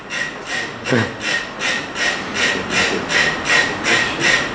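Many mechanical metronomes standing on a shared movable base, ticking almost in unison at about three ticks a second. They have nearly all synchronised through the common base, with a straggler or two still falling into step. Heard played back through loudspeakers in a lecture room.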